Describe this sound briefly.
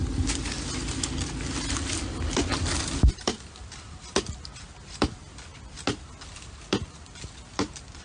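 Rustling in forest undergrowth.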